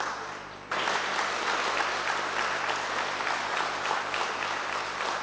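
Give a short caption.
An audience clapping, a dense run of applause.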